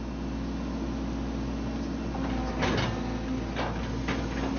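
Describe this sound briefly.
Excavator engine running steadily, heard from inside the cab, with many irregular knocks and scrapes as the steel bucket pushes and sets down concrete drain covers in loose soil.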